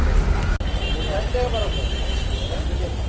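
Street ambience: a steady low rumble of road traffic with faint voices of people talking in the background, briefly cut off about half a second in.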